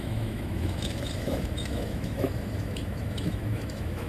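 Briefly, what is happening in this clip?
Movement noise from a GoPro worn by a dog at play: rustling and scraping with scattered clicks over a steady low rumble.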